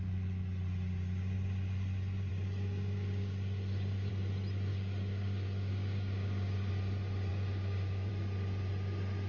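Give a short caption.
New Holland T6.130 tractor's diesel engine running steadily under load as it pulls a 24-disc offset disc harrow through the field.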